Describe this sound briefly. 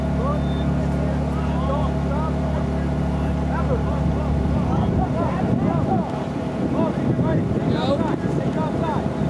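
Indistinct shouts and calls from lacrosse players and coaches across the field, scattered through the whole stretch, over a steady mechanical hum like a running motor.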